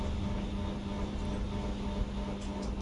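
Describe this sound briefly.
A steady low rumble with a constant hum, with no clear separate events.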